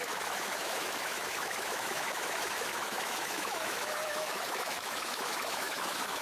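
Shallow stream flowing steadily: an even rush of running water.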